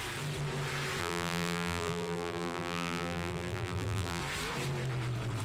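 Jet sprint boat's V8 engine running hard at high revs, the revs dipping twice near the end and picking up again.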